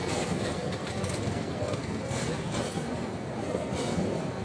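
Passenger coaches of an Indonesian KAI train rolling past at close range: a steady rumble of wheels on rail, with a brighter hissing surge about once a second.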